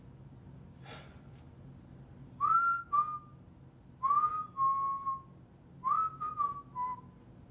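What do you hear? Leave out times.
Whistling.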